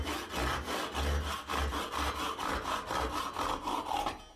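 Hand saw cutting through an old wooden hammer handle at the head, in even back-and-forth strokes about two a second, stopping shortly before the end.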